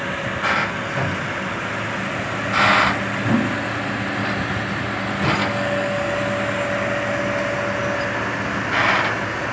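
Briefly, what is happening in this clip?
Heavy diesel engines idling steadily, a lowboy tractor truck and a loaded excavator.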